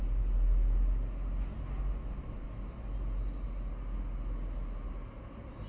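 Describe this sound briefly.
Busy road traffic.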